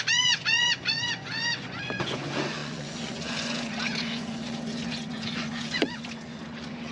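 A bird calling in a fast run of harsh, arched notes, about four a second, that stops just under two and a half seconds in. A steady low hum then sets in, with a few single call notes.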